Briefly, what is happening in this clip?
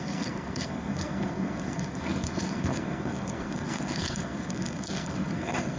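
Boning knife cutting and scraping along the bone of a raw rabbit leg on a plastic cutting board, with meat being pulled and torn from the bone: faint, scattered small clicks and wet tearing. A faint steady hum runs beneath.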